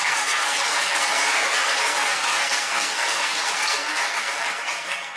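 Audience applauding, a dense patter of many hands clapping that holds steady and fades out near the end.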